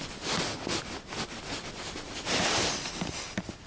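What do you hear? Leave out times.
Close handling noise of an ice-fishing rod and line being worked by hand to free a jig snagged on a submerged branch.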